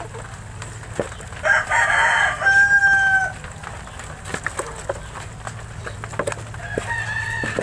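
A rooster crowing twice: a loud crow about one and a half seconds in and a fainter one about six and a half seconds in. Under it are scattered light clicks and rustles of hands sorting shrimp out of debris in a plastic basin.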